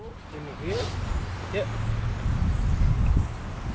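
Wind buffeting the microphone in an irregular low rumble, loudest near three seconds in, with a young child's high voice near the start and a man's brief "yep".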